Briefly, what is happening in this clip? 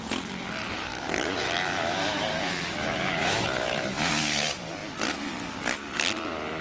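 Several 250 cc four-stroke motocross bikes racing by, their engines revving up and down through the gears and jumps.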